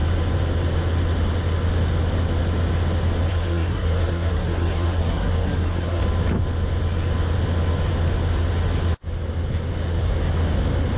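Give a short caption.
Electric motor of a fishing kayak running steadily.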